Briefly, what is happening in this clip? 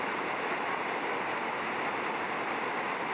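Steady, loud rushing of a whitewater river pouring over a rocky drop, the river running high with snowmelt and recent rain.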